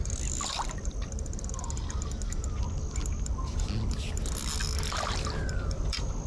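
Steady rush of flood water through a drain, with light sloshing and a splash about five seconds in, and a couple of sharp clicks.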